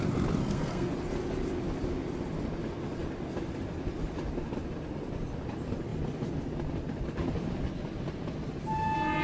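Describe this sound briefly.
Metre-gauge train sounding its horn in four blasts.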